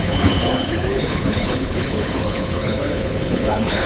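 Steady rumbling store background noise with indistinct voices, mixed with the rustle of a phone moving against clothing.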